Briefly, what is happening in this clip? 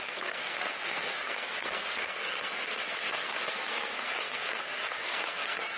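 Audience applauding steadily through a curtain call, a dense even clatter of many hands that neither builds nor fades.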